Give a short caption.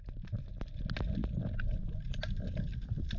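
Underwater sound heard through a camera housing: a muffled low rumble of moving water with a steady scatter of sharp clicks.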